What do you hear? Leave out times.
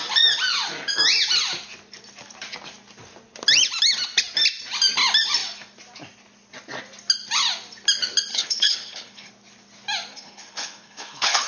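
Fox terrier puppy playing frantically with a toy.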